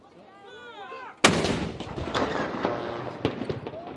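A towed field howitzer fires a salute round about one and a half seconds in: one sharp, very loud boom followed by a long rolling echo that slowly dies away.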